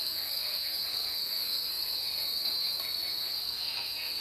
Woody House, 桃米里 Puli Township, Nantou County - in the morning
Frogs chirping, Cicada sounds, Birds singing.
Zoom H2n MS+XY
26 August, 06:15